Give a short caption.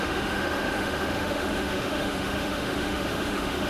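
Toyota Hilux's 2.8-litre four-cylinder turbodiesel idling steadily, heard close up from beneath the truck.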